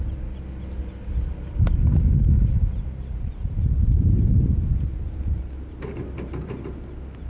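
Wind buffeting the microphone in gusts, with a single sharp click a little over one and a half seconds in.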